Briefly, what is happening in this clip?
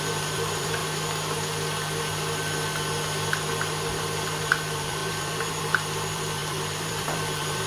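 Electric stand mixer running steadily, its motor humming as the beater mixes cake batter in a stainless-steel bowl, with a few light clicks scattered through.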